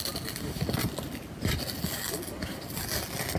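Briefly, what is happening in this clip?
A paper note or card being handled: faint rustling of paper with scattered light clicks and taps, a few of them sharper.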